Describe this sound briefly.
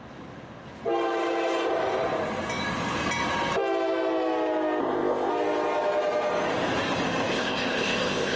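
Norfolk Southern freight locomotive's multi-note horn sounds two long blasts.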